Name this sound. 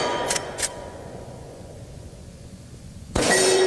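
rifle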